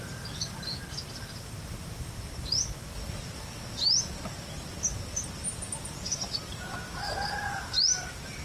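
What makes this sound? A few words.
birds and insects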